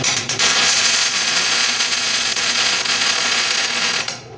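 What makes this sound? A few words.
MIG welder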